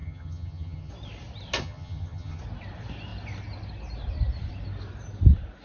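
Outdoor ambience: a steady low hum with faint bird chirps. A sharp click comes about one and a half seconds in, and a dull low thump about five seconds in.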